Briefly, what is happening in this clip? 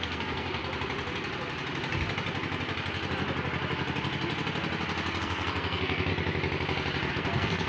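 A small engine runs steadily with an even, rapid pulsing beat.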